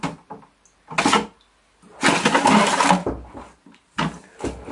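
Plastic basket of an Aquael Ultramax 2000 canister filter being handled while foam sponges are pressed into it: a few sharp plastic knocks and clatters, with a longer rattle near the middle.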